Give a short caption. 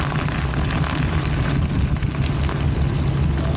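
Wind rumbling on the microphone over the steady hiss of a fat-tyred electric scooter and dog trailer rolling on wet, slushy pavement.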